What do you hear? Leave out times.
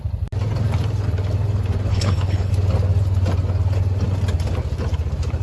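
Engine of a small ranch vehicle running steadily in a low, pulsing drone.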